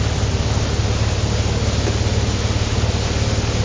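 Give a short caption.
MasterCraft towboat under way at wakeboarding speed: a steady low engine drone under a loud, even rushing of wind and churning wake.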